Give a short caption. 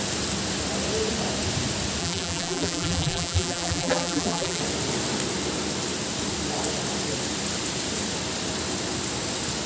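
Heavy rain falling steadily on foliage and paving, with a few brief low rumbles.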